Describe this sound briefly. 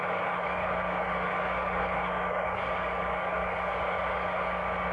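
Steady hiss of a cockpit voice recording from a Boeing 747 flight deck in flight, with a constant low hum and a thin steady tone running through it.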